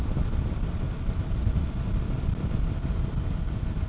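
Steady wind rush and engine drone of a Royal Enfield Himalayan 450's 452 cc single-cylinder engine cruising at speed in sixth gear. The rumble is heavy and even, with no change in engine note.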